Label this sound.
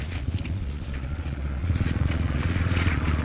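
dry leaves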